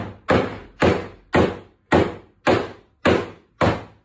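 Mallet blows on an oak chair's back spindle, driving it out of its socket in the seat: eight sharp knocks in an even rhythm of about two a second. The spindle is stuck in its old glue joint and is being knocked loose for re-gluing.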